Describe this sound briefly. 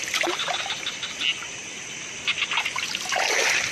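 Night chorus of calling insects and frogs.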